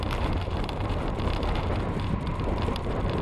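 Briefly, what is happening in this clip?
Wind buffeting the microphone of a cross bike being ridden along a road, over steady tyre and road noise.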